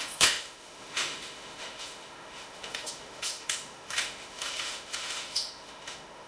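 Handling noise at a lectern: one sharp knock a little under half a second in, then a scattered string of lighter clicks and taps as things are handled at the lectern and laptop.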